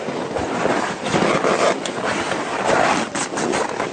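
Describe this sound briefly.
Wind rushing over the microphone, mixed with rustling and scraping as the camera brushes against a climber's down suit and pack.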